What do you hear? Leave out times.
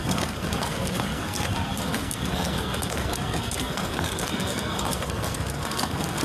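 Many quad roller skates rolling on a concrete rink: a steady low rumble of hard wheels with frequent clicks and clatter. Children's voices call out over it.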